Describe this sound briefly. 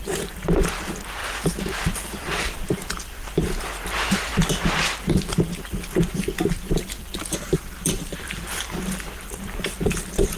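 Several people eating fish-head curry and rice by hand: wet chewing and lip smacks, with fingers squishing rice and curry on steel plates, in an irregular stream of small clicks and squelches.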